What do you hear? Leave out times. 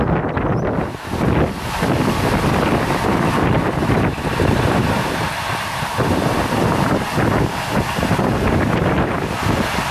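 Small narrow-gauge diesel locomotive running as it hauls a wagon, heard through heavy wind buffeting on the microphone.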